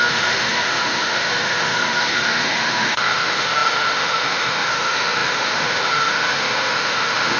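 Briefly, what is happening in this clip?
Horizontal band sawmill running, its band blade cutting lengthwise through a large hardwood log: a loud, steady sawing noise with a faint whine.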